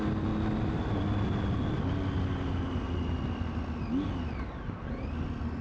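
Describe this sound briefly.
Triumph Tiger 800 XCx's three-cylinder engine pulling the bike along a dirt road.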